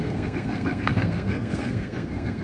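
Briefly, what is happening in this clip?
German Shepherd dogs panting.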